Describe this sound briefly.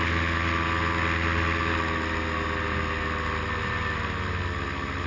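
Paramotor engine and propeller running hard in flight.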